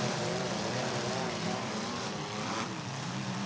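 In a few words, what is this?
car engine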